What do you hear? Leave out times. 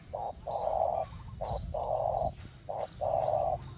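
Spotted doves cooing over and over in long runs of short coos.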